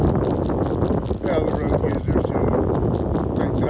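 Wind buffeting the microphone of a camera on a moving bicycle, with tyre and road noise and a stream of quick irregular clicks.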